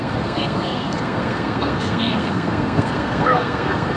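Steady city-street and construction-site background noise, mostly traffic, with a brief distant voice about three and a half seconds in.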